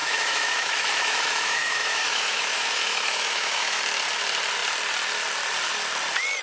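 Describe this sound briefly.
Milwaukee Super Sawzall cordless reciprocating saw cutting through a 4x6 timber in orbital mode.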